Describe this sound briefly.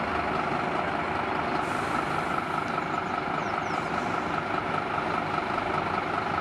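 Scania fire engine's diesel engine idling steadily, with a steady high-pitched tone running over it.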